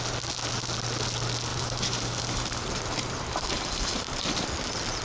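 Outdoor riverside ambience: a steady soft hiss with scattered light clicks and ticks throughout, over a low steady hum.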